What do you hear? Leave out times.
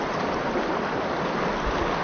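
Steady rush of a fast-flowing creek, its choppy current running over a shallow stream bed.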